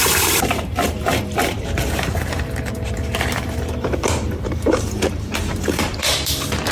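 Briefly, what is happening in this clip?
Plastic packaging and containers crinkling and clattering as frozen food is handled.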